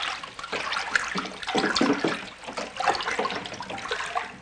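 Sugar water sloshing and splashing in a plastic cooler as it is stirred by hand in uneven surges. This is the sugar being dissolved for a sugar-based moonshine mash.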